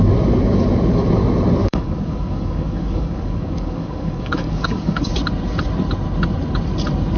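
Car cabin noise while driving slowly: a steady low engine and tyre rumble. From about four and a half seconds in, the turn-signal indicator ticks evenly, about three ticks a second.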